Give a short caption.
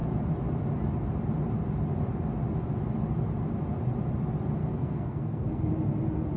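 Boeing 777-300ER cabin noise from a window seat during descent: a steady low rumble of airflow and the GE90-115B turbofans.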